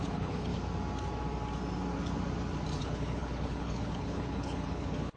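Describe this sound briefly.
Steady drone of heavy machinery with a low hum and faint scattered clicks.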